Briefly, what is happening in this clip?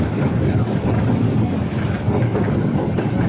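Passenger train running at speed, heard from an open window of one of its coaches: a steady loud rumble with a fast, irregular clatter of the wheels on the track.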